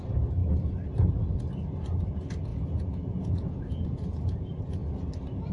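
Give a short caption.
Steady low rumble of a passenger train running at speed, heard from inside the carriage, with scattered faint clicks and knocks from the running gear.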